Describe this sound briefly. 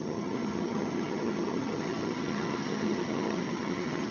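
Gas blowtorch flame roaring steadily while it heats a pile of ammonium dichromate.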